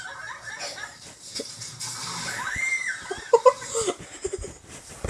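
Children's voices heard from a video playing on a television: a high shriek about two seconds in, then short bursts of laughter.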